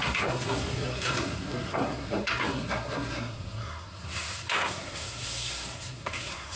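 Scattered knocks and clatter of repair work over a steady low hum, with one sharper knock about four and a half seconds in.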